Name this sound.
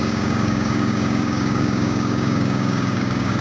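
boat engine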